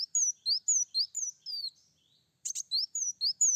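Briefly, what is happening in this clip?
Ruby-cheeked sunbird (kolibri daun) singing.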